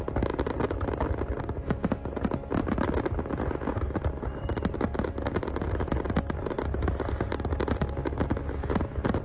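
Fireworks display: a dense, continuous barrage of sharp bangs and crackling, many reports a second over a steady low rumble.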